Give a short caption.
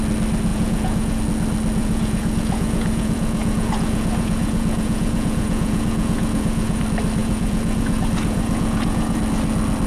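A boat's engine running steadily, heard from on board: a low hum with a fast, even pulse.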